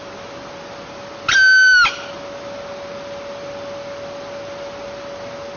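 Black woodpecker giving one loud, long call about a second in, a clear held note that drops slightly at its end.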